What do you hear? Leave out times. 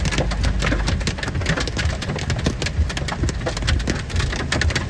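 Hail and heavy rain pelting a car's roof and windshield, heard from inside the car as a dense, continuous clatter of sharp impacts.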